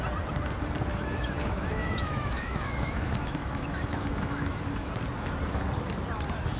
Erchong Floodway, New Taipei City - Play basketball
kids, basketball, Traffic Noise, Rode NT4+Zoom H4n
New Taipei City, Taiwan, 12 February 2012